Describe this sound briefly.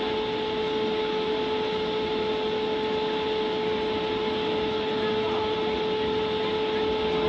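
A steady hum over indistinct background voices.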